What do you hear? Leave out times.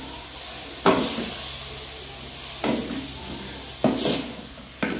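Wooden spoon stirring and scraping boneless mutton pieces and garlic-ginger paste around a metal karahi, over a steady faint sizzle of the meat frying.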